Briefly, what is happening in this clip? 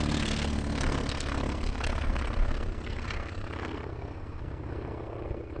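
North American T-28B Trojan's nine-cylinder Wright R-1820 Cyclone radial engine and propeller running as the aircraft passes low on a landing approach with its gear down.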